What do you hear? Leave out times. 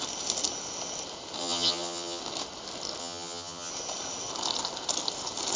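Boiling water poured in a steady stream from a stainless-steel kettle into glass jars packed with grated black radish and carrot, filling them for canning.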